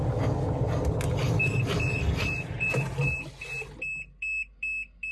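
Sphere top-loading washing machine spinning down: motor and drum noise with a couple of knocks, fading out about three and a half seconds in. The machine beeps over and over at a high pitch, about three beeps a second, louder once the spinning stops.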